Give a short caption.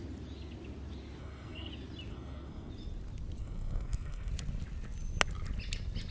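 Birds chirping over a low rumble.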